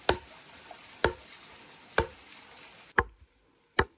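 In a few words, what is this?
axe chopping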